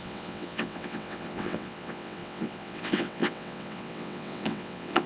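Light wooden knocks and clicks from frames in an empty beehive box being handled, scattered at first and bunching together in the middle and near the end.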